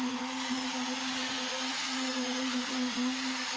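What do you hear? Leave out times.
Electric concrete poker vibrator running with a steady high motor whine, compacting freshly poured concrete; its pitch wavers slightly as it works.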